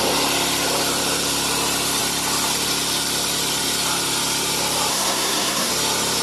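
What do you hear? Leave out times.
Pressure washer running steadily while its water jet sprays the underside of a car, a constant motor hum under a hiss of spray.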